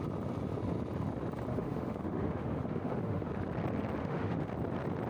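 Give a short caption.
Royal Enfield motorcycle running steadily while being ridden, its engine under a dense rush of wind and road noise.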